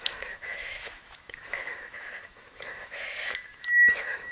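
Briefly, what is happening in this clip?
A woman breathing hard in and out through her open mouth and teeth, her mouth burning after eating a super-hot Jolo chip.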